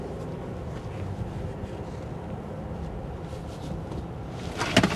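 A car being driven, heard from inside the cabin: a steady low rumble of engine and road noise, with a short sharp knock near the end.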